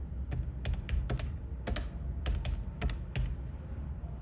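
Calculator keys being pressed one by one, a string of sharp separate clicks a few per second at an uneven pace, as the numbers of an addition are keyed in. A low steady hum runs underneath.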